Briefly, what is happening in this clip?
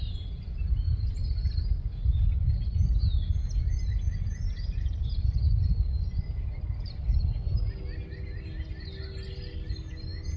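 Outdoor ambience.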